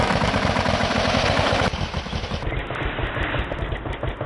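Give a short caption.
Kawasaki KLR650's single-cylinder four-stroke engine running at low revs with a rapid, even thumping, as the motorcycle moves slowly across grass.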